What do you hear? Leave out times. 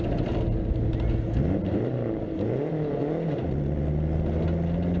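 1937 Riley 12/4 Sprite Special's four-cylinder engine at racing speed, heard onboard from the open cockpit.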